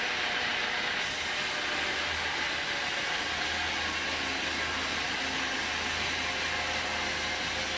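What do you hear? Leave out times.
Homemade band sawmill running steadily, its band blade sawing lengthwise through a teak log.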